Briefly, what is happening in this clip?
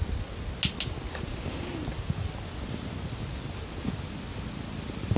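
Steady high-pitched chirring of insects such as crickets.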